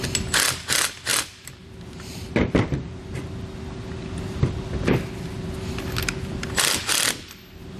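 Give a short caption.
Cordless power tool with a 19 mm socket running a nut down on a bolt of a steel suspension bracket in several short bursts.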